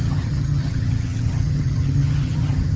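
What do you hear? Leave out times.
An engine running steadily, a low rumble with a fine rapid pulse that holds unchanged.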